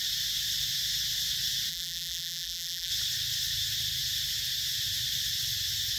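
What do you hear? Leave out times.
A steady, unbroken high-pitched chorus of insects, with a low rumble underneath.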